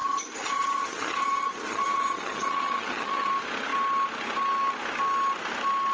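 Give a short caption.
Warning beeper on a Richards split-body side-loader garbage truck beeping steadily and evenly while its raised body tips out recyclables. Under it, bottles and containers clatter and rattle as they spill out.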